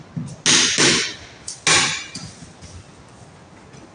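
Sharp plastic clicks and knocks from a twin switched socket outlet's faceplate being pressed and snapped into place on its surface-mounted box, three loud ones within about two seconds.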